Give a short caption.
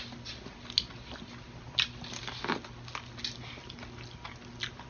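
A person chewing and biting into boiled corn on the cob: irregular wet crunches and small mouth clicks, scattered and uneven.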